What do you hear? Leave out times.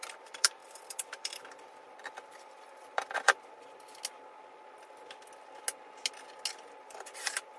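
Flat-pack furniture assembly: particleboard panels and hardware being handled, with many sharp clicks, taps and knocks at irregular intervals, and rubbing and scraping between them.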